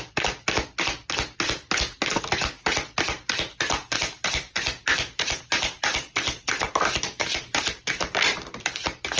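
A deck of oracle cards being shuffled by hand: a quick, even run of card slaps and clicks, about four or five a second, with one louder slap near the end.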